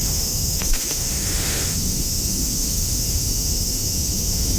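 Steady high-pitched drone of summer cicadas, with a short sharp knock about a second in.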